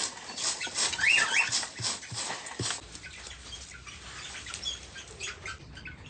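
A dog whining briefly: two short high rising-and-falling cries about one and a half seconds in, among light rustling and knocks.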